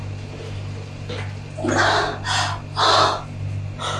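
A woman's loud, breathy gasps of strain, three short outbursts between about two and three and a half seconds in, while she squeezes a watermelon between her thighs.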